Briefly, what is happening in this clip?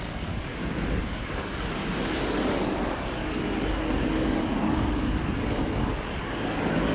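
Riding noise from a moving vehicle: wind on the microphone over an engine's low running note that rises and falls, with road and traffic noise.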